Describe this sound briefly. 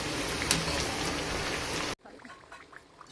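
Maida pastries (chandrakala) deep-frying in oil in a kadhai over a very low flame: a steady sizzling hiss.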